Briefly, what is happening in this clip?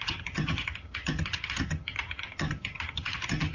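Typing test on an Aula F68 65% gasket-mount mechanical keyboard: rapid, continuous keystrokes on its heavily lubed Leobog switches, which feel linear rather than tactile.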